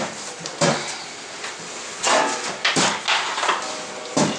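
A handful of scattered knocks and thuds: work boots stepping and shifting on a wooden floor.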